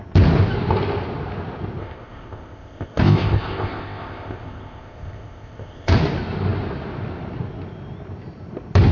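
Aerial firework shells bursting: four sharp bangs about three seconds apart, each trailing off in a short fading echo.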